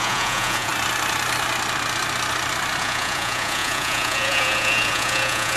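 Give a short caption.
Fire truck engine running steadily on scene, a constant low drone.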